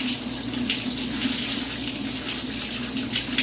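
Kitchen cold-water tap running steadily into a sink, with the water splashing unevenly, over a steady low hum.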